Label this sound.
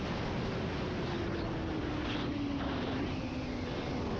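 snowmobile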